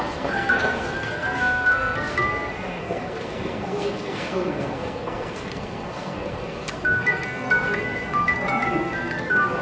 Stare Miasto, Kraków, Polska - An offer he can't refuse
Small tune boxes at a Cracow souvenir stand.
Krakow, Poland, 27 June 2014, ~13:00